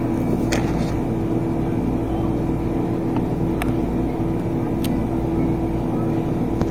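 A few light clicks and taps as a plastic test tube is picked up and handled, the sharpest just after the start. Underneath runs a steady room hum with a held tone from an appliance.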